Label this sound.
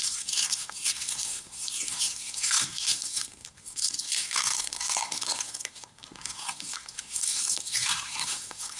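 masking tape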